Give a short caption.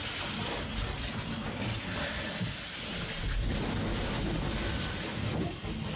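The Levant Mine whim engine, a steam beam engine driving a flywheel to wind ore, running under steam: a steady hiss of steam over the low rumble of the moving engine.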